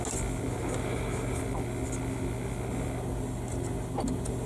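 Plastic model-kit sprue handled on a cutting mat: a sharp light click shortly after the start and a softer knock near the end, over a faint steady hum.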